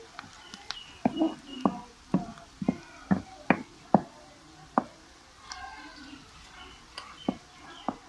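Wooden spoon knocking and scraping against an aluminium kadai while sliced onions are stirred: sharp, irregular taps about one or two a second, pausing a little after the middle before two more near the end.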